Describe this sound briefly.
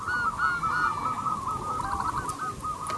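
Zebra doves (perkutut) cooing in a dense, continuous run of short rippling notes, many overlapping at once, with a few fainter higher chirps above.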